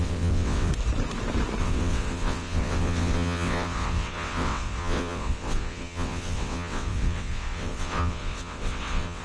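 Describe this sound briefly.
Mountain bike riding down a dirt trail: wind rumbling on the microphone, tyres rolling over dirt, leaves and stones, and frequent sharp knocks and rattles as the bike goes over bumps.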